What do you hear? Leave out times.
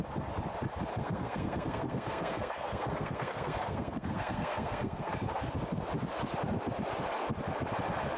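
Steady rumble and rush of a passenger train running at speed, heard from on board.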